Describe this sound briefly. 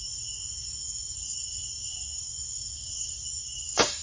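Horsebow shot from full draw.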